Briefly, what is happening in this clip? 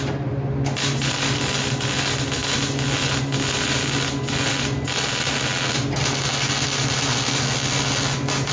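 Arc welding on a steel-tube frame.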